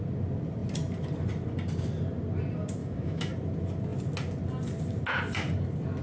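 Handling of trading cards and a clear plastic card holder: soft rustles and small clicks, with two sharp plastic clicks a fraction of a second apart about five seconds in.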